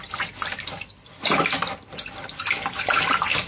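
Water sloshing and splashing in a filled sink as a hand swishes a smartphone back and forth under the surface, in irregular bursts with brief pauses.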